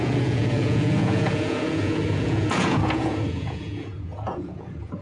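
Small hand tools and wires being handled on a workbench over a steady background noise that fades about four seconds in. One sharp metallic clack comes a little past halfway, and a few light clicks follow near the end.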